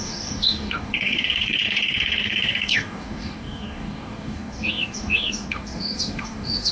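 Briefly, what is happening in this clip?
Common nightingale singing: a varied run of separate phrases of sharp whistles, rapid repeated notes and a couple of longer buzzy rattles, with short pauses between phrases.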